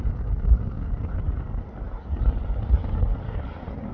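Low rumble of a jet airliner on its landing approach, with gusty wind buffeting the microphone in uneven swells.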